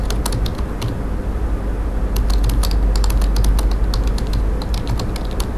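Typing on a computer keyboard: two runs of quick keystrokes with a pause of about a second between them.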